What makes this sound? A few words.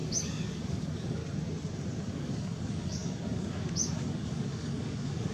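bird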